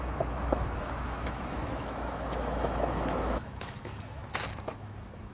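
Outdoor skatepark sound on camcorder audio: a steady rushing noise with a low hum and a few light clicks that cuts off abruptly near three and a half seconds in. Quieter outdoor sound follows, with one sharp knock about a second later.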